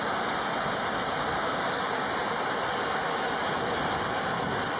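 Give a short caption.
Heavy rain falling steadily in a thunderstorm downpour: an even, unbroken hiss.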